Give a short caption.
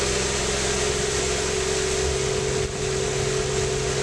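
Zanussi ZWF1421W washing machine running steadily, heard from inside its drum: a constant motor whine over a low hum that stays at one speed throughout.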